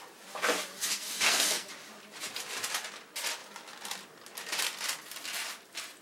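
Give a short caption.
Paper rustling and crinkling in irregular bursts as large sheets and a paper template are handled against a board.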